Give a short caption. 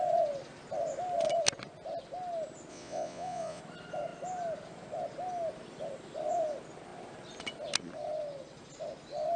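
A bird's low call.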